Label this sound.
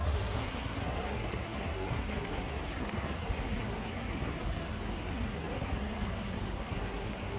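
truck engine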